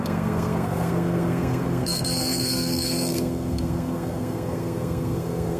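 Casting reel working a large sturgeon: a steady mechanical whir of the reel turning, with a sharp buzz of line paying out about two seconds in that lasts just over a second.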